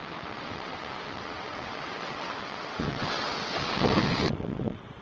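Sea surf washing and breaking against a rocky shore, with wind buffeting the microphone. A wave surges louder about two and a half seconds in, then the sound cuts off abruptly to a quieter, steady hiss.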